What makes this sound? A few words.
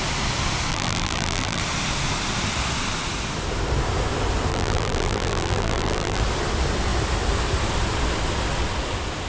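waterfall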